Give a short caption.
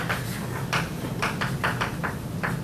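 Chalk tapping and scratching on a chalkboard as letters are written: a quick, irregular string of sharp clicks, about a dozen, over a steady low room hum.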